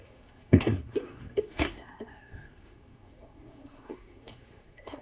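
Silicone spatula working tomato purée through a metal mesh sieve, with a sharp knock about half a second in and scattered lighter clicks and taps against the sieve and bowl.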